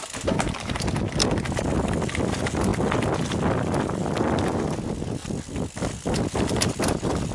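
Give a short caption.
Mountain bike riding over a rough dirt and rock trail.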